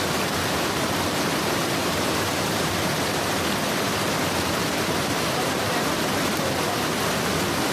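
Steady rush of river water pouring over rocks through a small cascade.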